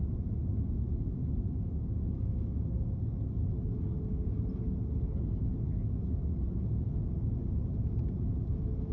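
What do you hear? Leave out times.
Steady low rumble of engine and airflow noise inside an Airbus A330's cabin in flight on approach.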